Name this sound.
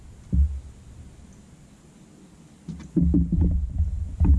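wind noise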